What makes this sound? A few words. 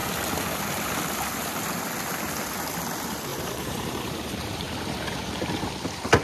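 water splash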